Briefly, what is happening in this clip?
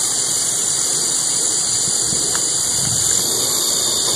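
Steady high-pitched chorus of insects, unbroken throughout, with faint low rumbles underneath.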